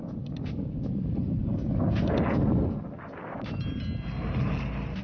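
Inline skate wheels rolling over city pavement: a steady low rumble with scattered clicks from cracks and joints, swelling about one and a half to two and a half seconds in, with wind on the microphone. A brief high ringing tone sounds about three and a half seconds in.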